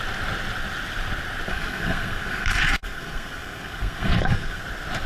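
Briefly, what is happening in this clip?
Shallow river running over stones, a steady rushing hiss, with scattered knocks and scrapes of footsteps on river rocks.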